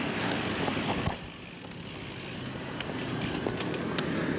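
Wind and road noise from riding a road bicycle, an even rush on the camera's microphone. A single sharp click comes about a second in, after which the rush drops lower.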